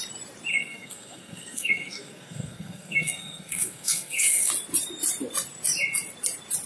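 An animal chirping a short call about once every second and a quarter, over a thin steady high insect whine and scattered faint clicks.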